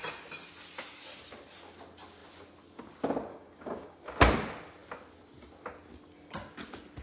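Kitchen things being handled on a countertop: a string of knocks and clatters, the loudest about four seconds in with a brief ring after it.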